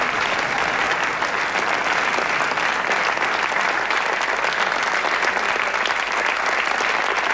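Theatre audience applauding steadily: many hands clapping at once in an even, unbroken patter.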